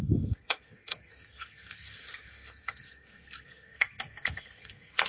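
Handling noise at the start, then scattered sharp clicks and taps of a car battery terminal clamp and multimeter leads being fitted onto the battery post.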